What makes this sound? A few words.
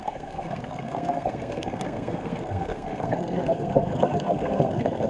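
scuba bubbles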